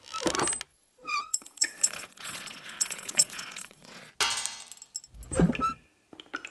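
Kitchenware clattering: ceramic bowls and pots knocked about with bright clinks and rattles, a heavier thump about halfway through, then a quick run of short knocks near the end.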